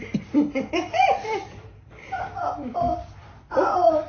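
A toddler laughing in short, high, breathy bursts, with brief vocal sounds between.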